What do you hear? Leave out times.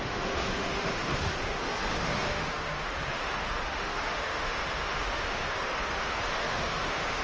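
Water rushing through an enclosed waterslide tube as a rider on an inflatable ring slides down, a loud steady rush.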